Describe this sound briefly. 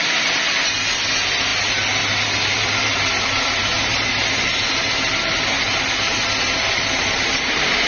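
Band sawmill running steadily as its blade cuts lengthwise through a teak log.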